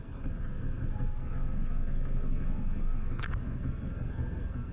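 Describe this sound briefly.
Yamaha 150 hp outboard motor running at low speed while the boat manoeuvres.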